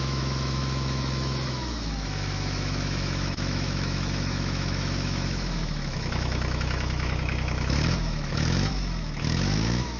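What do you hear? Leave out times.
Tractor engine sound idling steadily.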